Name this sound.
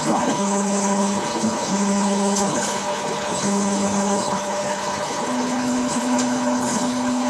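3D printer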